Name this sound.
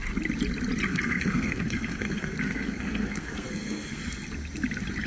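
scuba bubbles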